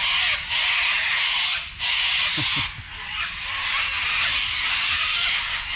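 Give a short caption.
Cockatoos screeching loudly from the trees, many harsh calls overlapping.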